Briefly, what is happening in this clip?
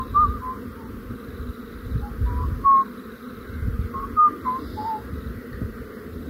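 Honey bees buzzing in a low steady hum around a hive box, freshly dumped from a cutout and not yet settled.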